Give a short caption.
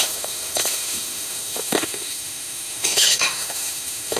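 Banana-stem fritters sizzling in oil in a metal kadai, with a metal spatula clicking and scraping against the pan as they are turned.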